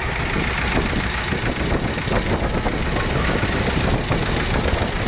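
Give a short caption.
Engine of a small passenger boat running steadily under way, with wind and water noise as the boat crosses choppy harbour water.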